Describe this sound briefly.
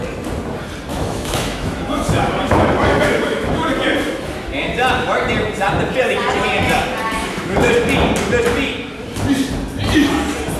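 Boxing gloves landing in a sparring exchange, a run of short thuds and slaps on gloves, headgear and body, with voices calling out in a large echoing room.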